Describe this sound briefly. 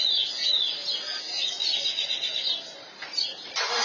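Ford Mustang engine started.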